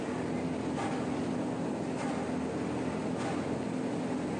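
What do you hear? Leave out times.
Buffet sheet making machine running.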